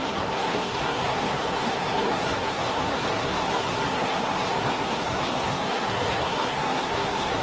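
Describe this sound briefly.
Steady rush of running water.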